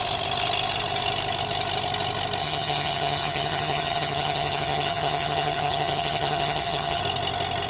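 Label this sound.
car engine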